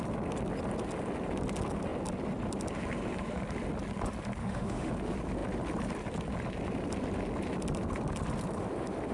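Wind buffeting the microphone over the rumble of a Specialized Rockhopper mountain bike rolling fast down a rocky dirt trail, with scattered small clicks and clatters from gravel and the bike.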